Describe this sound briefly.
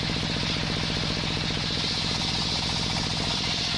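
Table circular saw running steadily, its blade cutting through sengon wood boards in passes, the cuts adding a higher, hissing rasp over the machine's drone.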